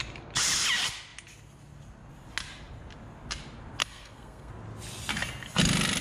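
Impact wrench with a 36 mm socket on a truck's front axle nut: a short burst about half a second in, a few light metal clinks, then steady hammering from about five and a half seconds in as it spins the nut off.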